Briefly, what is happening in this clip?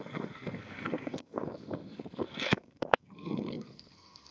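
Underwater water noise, bubbling and gurgling around the camera, with low calls of humpback whales coming through at times.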